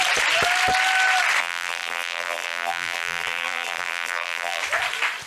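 Congregation applauding after the close of a sermon, many hands clapping at once. The applause gradually dies away over the last couple of seconds.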